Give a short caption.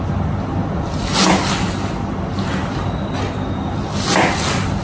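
Garlic chives being handled at a kitchen counter.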